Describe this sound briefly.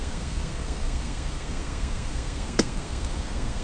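Steady hiss from a sensitive microphone's noise.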